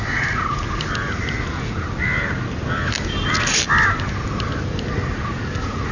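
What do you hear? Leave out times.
Crows cawing repeatedly, over a low steady outdoor rumble.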